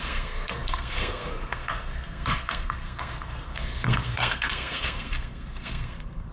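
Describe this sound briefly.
Clicks and knocks from a screwdriver and the plastic housing of a Homelite Super 2 chainsaw being handled and set down on a workbench.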